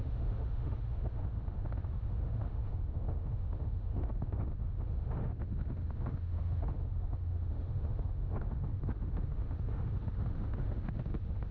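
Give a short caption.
Wind buffeting a helmet-mounted camera's microphone on a moving motorcycle, a steady rumble with frequent small knocks.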